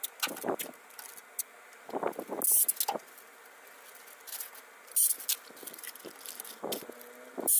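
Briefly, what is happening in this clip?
Brown masking paper and orange masking tape being handled and pressed onto a car body.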